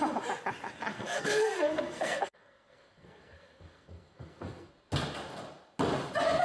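Voices chattering, then a quiet run-up, then, about five seconds in, a loud noisy thump lasting nearly a second as a gymnast bounces off a trampette and lands in crash mats; voices pick up again near the end.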